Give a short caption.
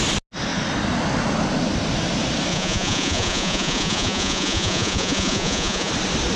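Steady rush of a waterfall and cascading mountain stream, cut into several short stretches by brief dropouts. Through the first two stretches a low hum slowly falls in pitch.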